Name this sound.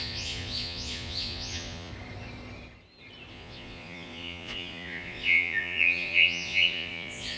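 birds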